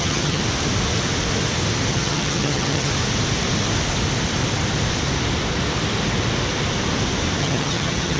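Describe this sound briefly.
A FlowRider surf simulator's thin sheet of pumped water rushing steadily up its sloped ride surface, an unbroken dense rush of water.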